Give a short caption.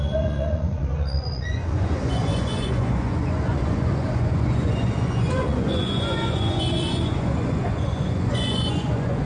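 Busy street ambience: steady traffic and engine rumble under a crowd of people talking and calling out.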